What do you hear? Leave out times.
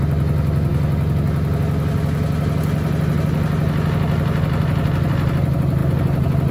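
Front-loading washing machine running through a wash cycle.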